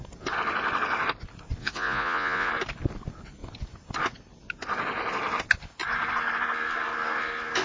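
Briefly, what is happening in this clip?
Precision Matthews PM-1127 metal lathe running in short bursts with a steady gear whine.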